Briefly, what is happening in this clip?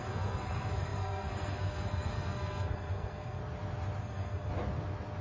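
Steady low mechanical hum of factory machinery with faint steady tones.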